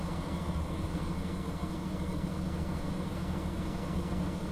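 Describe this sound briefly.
KiHa 40 series 1700-subseries diesel railcar running, heard from inside the car: the diesel engine drones steadily at one speed under a constant rumble of running noise.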